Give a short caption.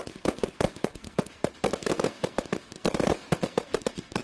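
Aerial firework display: a rapid, near-continuous barrage of bangs from bursting shells, broken by a few short lulls.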